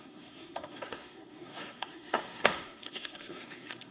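Light handling noises of craft pieces and tools on a worktable: scattered small clicks, taps and rustles, the sharpest pair about two and a half seconds in, over a faint steady hum.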